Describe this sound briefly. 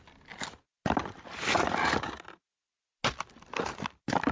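Sneakers stepping on loose rock debris: an irregular series of gritty, crunching footsteps.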